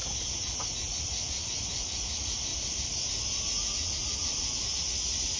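Loud, steady chorus of countless singing insects in the pine trees, a high buzzing with a fast pulsing running through it.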